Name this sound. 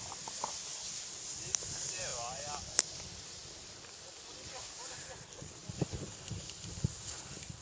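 voices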